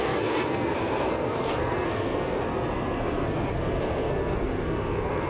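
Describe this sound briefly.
Jet engine noise from an F-35 Lightning II at high power as it lifts off and climbs away.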